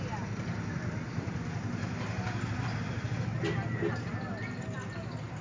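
Outdoor street-market ambience: a steady low engine hum from road traffic under a background babble of voices, with one brief click just before three and a half seconds in.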